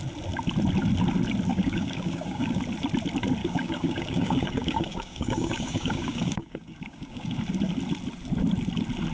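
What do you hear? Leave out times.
Scuba diver's regulator exhaust.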